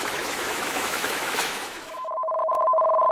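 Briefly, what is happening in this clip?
A steady rushing noise.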